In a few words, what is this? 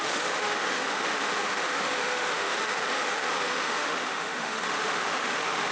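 lawn mower engine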